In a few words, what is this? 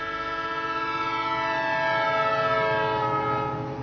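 train horn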